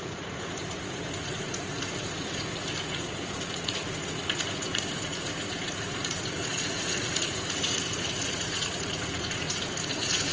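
Garlic, green chillies, cumin and ajwain seeds frying in hot oil in a small pan: a steady sizzle with scattered crackles, growing louder near the end.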